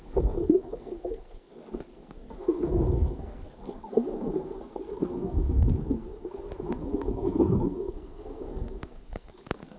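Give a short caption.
Muffled underwater sound through a submerged camera's housing.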